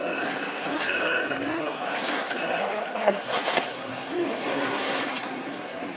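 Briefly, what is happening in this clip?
Kawasaki X2 stand-up jet ski's two-stroke engine, its pitch swinging up and down over and over as the throttle is worked through turns. A few sharp slaps from the hull hitting the water are also heard.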